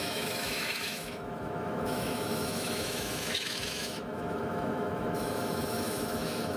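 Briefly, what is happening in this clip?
Wood lathe running with a 13 mm spindle gouge cutting into the spinning wood, a rasping hiss of shavings over the lathe's steady motor hum. The hiss breaks off briefly several times as the tool is lifted from the cut.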